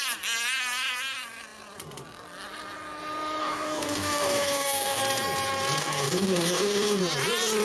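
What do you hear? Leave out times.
Gas-powered RC racing boat's small two-stroke engine, a modified Zenoah, buzzing at high revs around the course. Its pitch wavers and rises and falls.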